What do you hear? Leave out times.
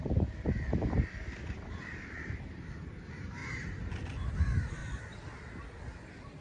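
Birds calling around an urban lake, harsh caw-like calls and a few short falling whistles over a steady background hum.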